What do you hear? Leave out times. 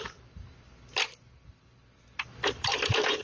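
Handling noise as the plastic pool cleaner is touched and moved at close range.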